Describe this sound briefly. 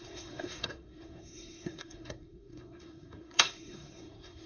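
A spreader scraping and clicking against a ceramic bowl while stirring seasoned melted butter, with a few sharp clinks scattered through, over a steady low hum.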